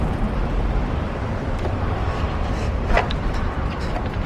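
Electric scooter rolling over sidewalk pavement: a steady low rumble, with a short click about three seconds in and a sharper knock at the very end.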